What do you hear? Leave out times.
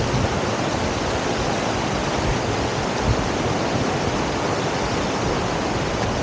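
Shallow rocky river running over small rapids: a steady rush of flowing water.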